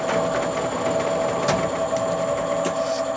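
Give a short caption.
Extrusion blow moulding machine for plastic bottles running with a steady mechanical hum.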